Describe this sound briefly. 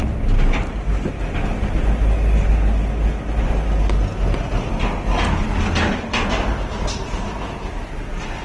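Car driving slowly onto a ferry's steel boarding ramp, heard from inside the cabin.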